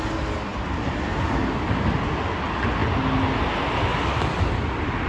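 Steady rushing traffic noise, with a faint engine note now and then from a scooter riding away.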